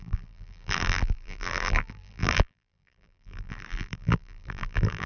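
Lake water splashing against the hulls of a Hobie Tandem Island sailing trimaran under way, mixed with wind buffeting the camera microphone, in irregular loud gusts. The sound drops out almost completely for about a second midway.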